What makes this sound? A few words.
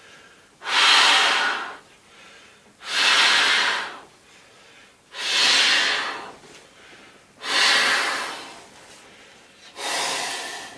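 mouth inflation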